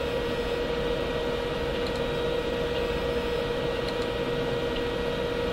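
Steady electrical hum with a light hiss, and two faint clicks about two and four seconds in.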